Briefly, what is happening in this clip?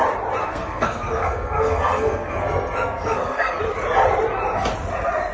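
Many dogs barking and yelping at once in the background, an unbroken chorus.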